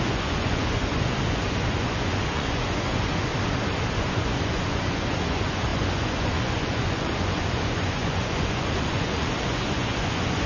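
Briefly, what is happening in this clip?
Steady rushing of water below a dam, with a deep rumble underneath.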